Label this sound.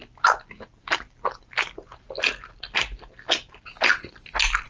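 chewing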